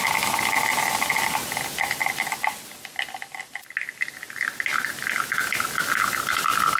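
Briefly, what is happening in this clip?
Espresso running from a bottomless portafilter on a La Marzocco Linea Mini into a cup, a crackling, sputtering trickle.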